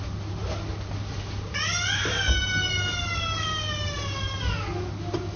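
A house cat giving one long, drawn-out meow that rises briefly and then slowly falls in pitch, starting about two seconds in and lasting about three seconds.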